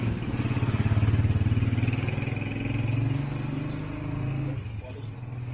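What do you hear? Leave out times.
Street noise.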